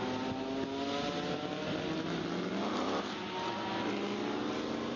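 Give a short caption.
Historic sports-prototype racing cars at full throttle, one after another.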